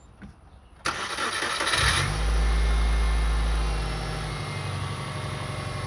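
Subaru Forester's flat-four boxer engine cranked by the starter for about a second, catching and running at a fast idle, then settling to a steady idle near the end. It is the first start after the intake manifold assembly was replaced, and the engine starts and runs.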